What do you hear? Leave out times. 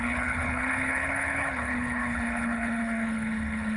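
Sportbike's inline-four engine heard from on board at speed, its pitch climbing under throttle and stepping down as the rider shifts or backs off for corners.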